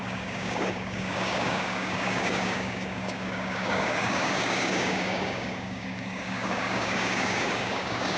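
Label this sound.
lake waves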